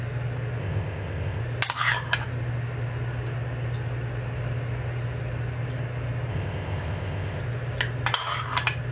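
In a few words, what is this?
utensils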